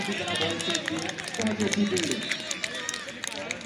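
Several people talking and calling out over one another outdoors, with scattered sharp knocks among the voices.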